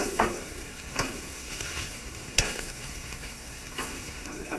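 Beef short ribs searing on the hot side of a grill: a steady sizzle with a few sharp pops or clicks, the loudest about halfway through.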